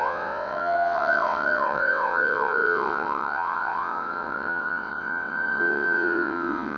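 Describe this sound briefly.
Several emergency vehicle sirens sounding at once, switching between slow rising-and-falling wails and fast yelps, with one lower-pitched siren among them.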